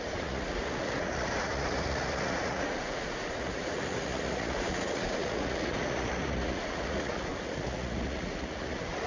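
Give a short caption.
Sea waves surging and breaking over a rocky shoreline, with wind buffeting the microphone.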